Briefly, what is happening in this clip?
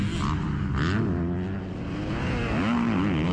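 Several motocross bike engines revving together, their pitch climbing and dropping over and over as they overlap.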